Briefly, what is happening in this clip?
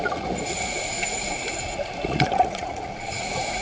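A scuba diver breathing through a regulator, heard underwater. Each inhale is a hiss with a faint high whistle, and each exhale is a rush of bubbles.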